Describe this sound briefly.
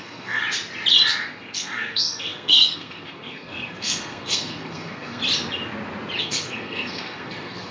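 Small pet parrots chirping and chattering in a cage: short, sharp high chirps come again and again.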